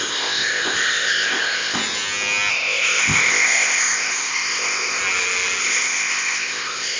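Electric hair clippers buzzing steadily as they shave a head down to a buzz cut, a little louder about two and a half seconds in.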